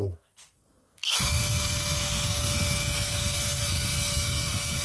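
Flex PD 2G 18.0-EC brushless cordless drill/driver running free at no load in second gear with Turbo engaged, at about 2,450 rpm. It gives a steady high motor whine for about four seconds, starting about one and a half seconds in and cutting off near the end.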